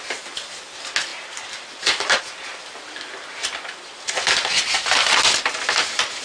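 Paper instruction leaflet rustling and crinkling as it is handled, in scattered bursts, busiest in the second half.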